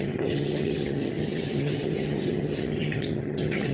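A felt whiteboard eraser wiping back and forth across a whiteboard in quick strokes, about four a second, with a single knock about half a second in.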